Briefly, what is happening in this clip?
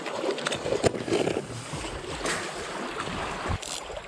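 Wind rumbling on the microphone over small waves lapping against shoreline rocks, with a few short clicks and knocks from handling a plastic lure box and a spinning rod and reel.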